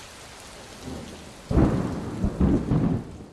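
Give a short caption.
Thunderstorm: steady rain hissing.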